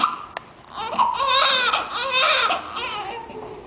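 Newborn baby crying in wavering wails, with a short lull about half a second in and a fresh cry starting near the end.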